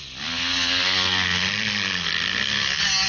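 Several motocross bikes passing close by on a dirt track, their engines revving up and falling off in pitch through a corner; loudest about one and a half seconds in.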